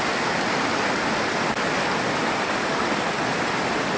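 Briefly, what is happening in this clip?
Shallow river running over rocks and riffles: a steady, even rush of water.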